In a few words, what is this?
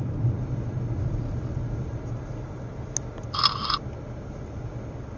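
car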